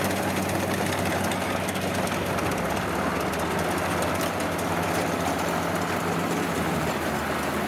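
Kubota DC70 combine harvester running steadily as it cuts rice, its diesel engine the main sound.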